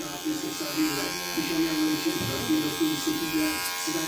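Wahl Magic Clip cordless hair clipper running with a steady buzz as its blade cuts beard stubble along the cheek and jaw.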